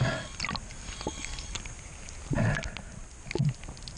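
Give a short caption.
Muffled splashing and bubbling heard underwater, coming in irregular bursts as a swimmer kicks with fins near the surface.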